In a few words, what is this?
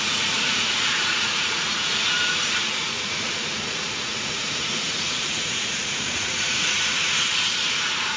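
sawmill saw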